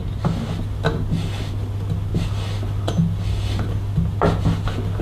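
Threaded bottom-bracket bearing press turned by hand, pushing dry, ungreased BB86 press-fit bearings into the frame's bottom-bracket shell: a rubbing, scraping creak with a few sharp metallic ticks at uneven times, the loudest about four seconds in.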